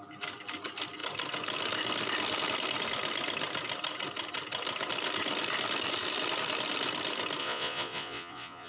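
Sewing machine stitching along the folded edge of a fabric hem, its needle running in fast, even ticks. It starts about half a second in, picks up speed, runs steadily, then slows and stops near the end.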